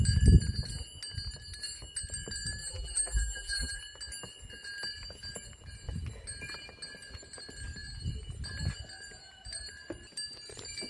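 Bells on a bull being led along, ringing and jingling steadily, with scattered light knocks and a low rumble near the start.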